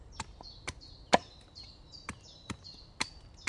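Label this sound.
axe chopping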